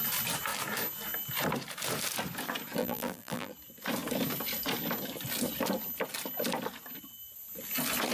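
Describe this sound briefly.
Water splashing and sloshing while a large fish thrashes in a netting fish trap being hauled from the river into a boat, with irregular knocks and scrapes of the trap's stick frame against the hull.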